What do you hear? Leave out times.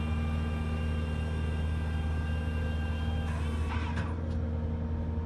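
Bobcat skid steer's diesel engine running steadily under load.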